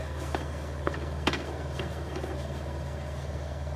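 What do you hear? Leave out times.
Kubota KX161 mini excavator's diesel engine running while the boom is raised and the upper house is swung around.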